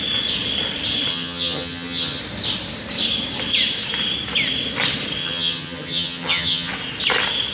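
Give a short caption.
Insects chirping.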